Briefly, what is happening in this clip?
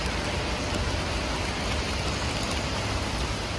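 Steady heavy rain falling in a forest, with scattered sharp drip ticks and a low rumble underneath.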